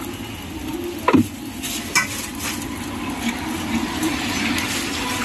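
Metal tongs and chopsticks working among steel food pans and a steel tray, with two sharp clanks about a second and a half and two seconds in, over a steady low hiss.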